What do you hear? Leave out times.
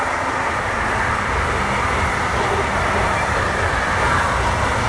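Freight train passing: a red electric locomotive hauling lorry trailers on pocket wagons, its wheels running on the rails.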